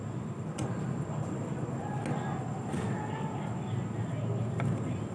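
Four sharp clicks and taps, the loudest about two seconds in, from a small hand tool working at a mist humidifier's circuit board in its plastic base, over a low steady hum.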